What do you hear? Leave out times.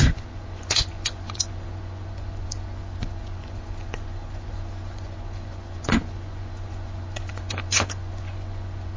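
Scattered light clicks and knocks of hands handling a flexible plastic stencil, tape and a wine glass.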